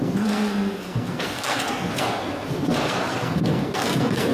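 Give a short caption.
Indistinct talking of visitors in a large hall, with scattered short knocks and thuds.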